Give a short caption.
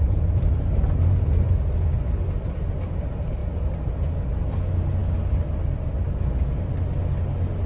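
Inside a moving Alexander Dennis Enviro400 MMC hybrid double-decker bus.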